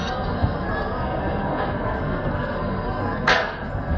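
Noodle dough slapped once, sharply, against a steel counter near the end, over a steady low rumble of kitchen background noise.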